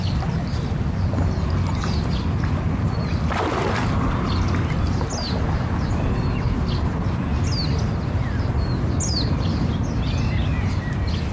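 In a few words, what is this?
bird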